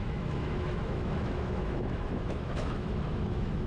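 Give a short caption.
City street traffic heard from a moving bicycle: cars running close by, with steady wind rumble on the microphone and scattered sharp clicks and knocks as the bike rolls over rough pavement.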